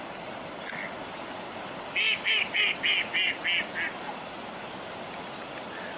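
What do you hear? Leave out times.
Waterfowl calling.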